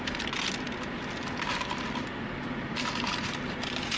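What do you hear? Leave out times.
Plastic food packaging being handled and opened.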